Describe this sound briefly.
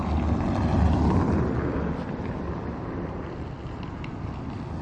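Street traffic noise.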